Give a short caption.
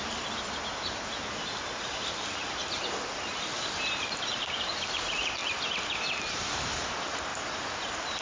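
Steady outdoor background hiss with many short, high chirps coming in clusters, like small birds twittering.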